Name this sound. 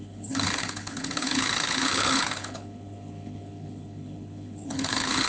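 sewing machine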